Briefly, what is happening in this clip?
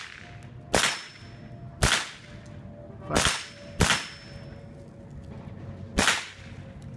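M16-type 5.56 mm rifle fired single shot after single shot, about two dozen sharp reports, each with a short echo.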